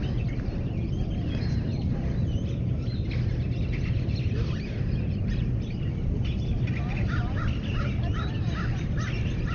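Birds chirping and calling over a steady low outdoor rumble, with a quick run of about half a dozen chirps near the end.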